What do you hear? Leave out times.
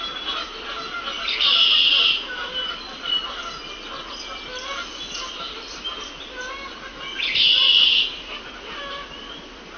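Wildlife calling at a pond before dawn: a steady chorus of many short, high calls.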